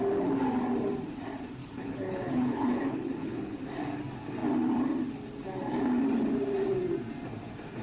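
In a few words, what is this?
creature call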